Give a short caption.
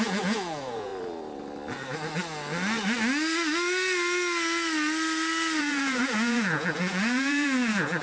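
Two-stroke petrol chainsaw cutting through the branches of a felled tree.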